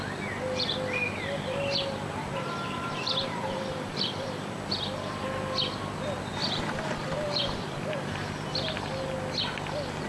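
Repeated short, high animal chirps, evenly spaced at about one every two-thirds of a second, with softer lower notes and a few longer held tones in between.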